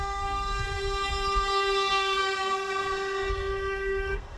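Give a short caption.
Lorry horns honking as a convoy of trucks drives past.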